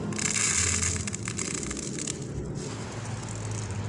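Dry, uncooked long-grain rice trickling from fingers into a plastic basin: a hissing patter of falling grains for about two and a half seconds, over a steady low hum.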